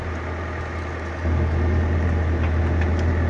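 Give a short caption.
Bobcat E42 mini excavator's diesel engine running and its hydraulics working under load as it lifts a three-quarter-ton pallet of concrete mix on pallet forks.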